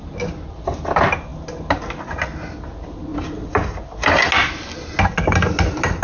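Small metal parts clicking and knocking as an electric skateboard motor mount and motor are handled and fitted onto the truck, with a louder cluster of knocks about four seconds in.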